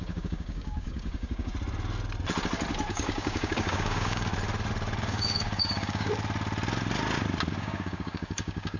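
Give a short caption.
Honda Foreman ATV's single-cylinder engine running under way, the revs rising and falling as it is ridden.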